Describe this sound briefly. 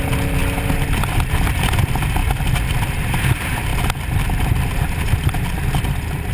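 2003 SVT Mustang Cobra with the top down, cruising at freeway speed: a steady rush of wind and road noise.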